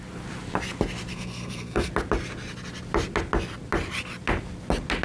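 Chalk tapping and scratching on a blackboard as words are written: a single tap about half a second in, then a quick run of sharp chalk taps from about one and a half seconds in.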